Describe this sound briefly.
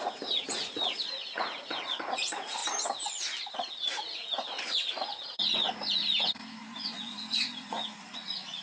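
Chickens and small birds chirping in a busy, continuous chatter of short high chirps.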